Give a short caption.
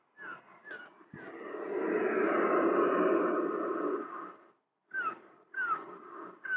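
Ocean-wave projector lamp's built-in speaker playing its wave soundscape.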